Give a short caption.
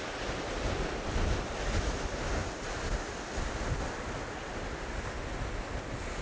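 Sea waves breaking and washing up the beach, with wind buffeting the microphone in gusts.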